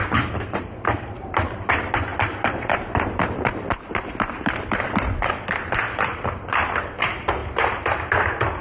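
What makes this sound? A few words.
taps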